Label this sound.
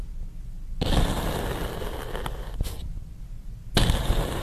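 sand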